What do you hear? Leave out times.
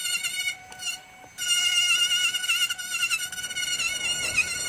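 Handheld electric rotary carving tool whining steadily at high speed as its bit grinds into ngọc am wood.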